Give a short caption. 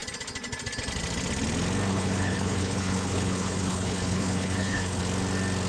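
Briggs & Stratton Quantum 6.5 hp lawnmower engine starting: a few brief knocks as it turns over.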